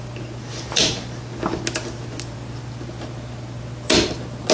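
Sharp plastic clicks as the Bowden tube and cable are snapped into the retaining clips on the back of an Ultimaker 2+ 3D printer: three loud clicks, the first about half a second in and two close together near the end, with a few lighter taps between. A low steady hum runs underneath.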